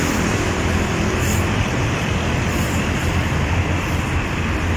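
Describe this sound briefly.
Steady city road traffic: a continuous low rumble and hiss of cars passing on the street.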